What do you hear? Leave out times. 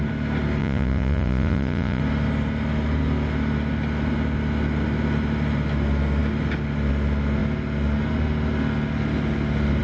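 Doosan DX55 mini excavator's diesel engine running steadily as the arm digs gravel.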